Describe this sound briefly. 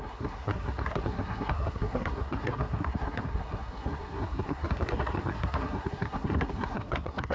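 Wind buffeting the microphone: a loud, gusty rumble with constant crackling.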